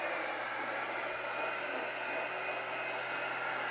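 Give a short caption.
Corded electric string trimmer running steadily, its nylon line cutting grass.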